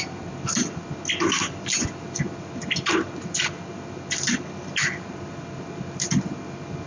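Irregular light clicks and taps of a small caged bird moving about its wire cage, hopping on and off the perch and pecking at the feed cups, sometimes several taps in quick succession.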